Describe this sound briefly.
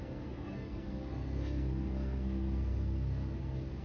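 Deep ambient drone.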